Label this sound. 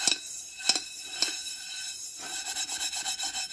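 pot scrubbing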